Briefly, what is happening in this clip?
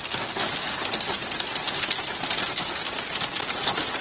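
Heavy rain mixed with hail pelting down, a dense, steady hiss of countless small impacts.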